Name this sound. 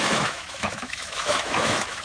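water splashing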